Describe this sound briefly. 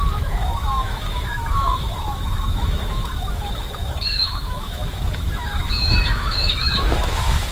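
Outdoor ambience: a low wind rumble on the microphone, with small birds chirping in the background.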